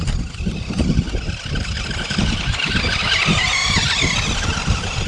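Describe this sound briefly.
Toy radio-controlled cars driving across snow-covered ice, their motors running, over low gusting wind on the microphone.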